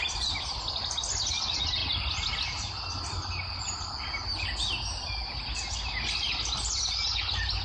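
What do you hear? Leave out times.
Dawn chorus: several birds singing at once, a continuous faint tangle of short chirps and trills, over a low steady rumble.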